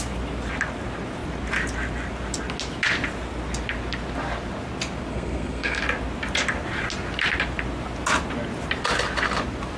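Wooden crokinole discs clacking: a string of sharp clicks at uneven intervals as discs are flicked across the board and strike other discs, pegs and the rim.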